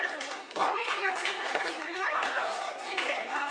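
A group of small children clapping in uneven, overlapping claps, mixed with children's voices.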